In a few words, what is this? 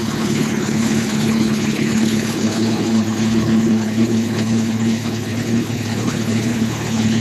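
motorcycle engine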